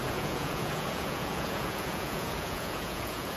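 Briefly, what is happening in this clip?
Heavy rain falling steadily on a pond and roofs, mixed with the rush of a small waterfall.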